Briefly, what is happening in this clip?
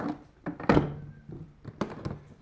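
Hard plastic carrying case being closed.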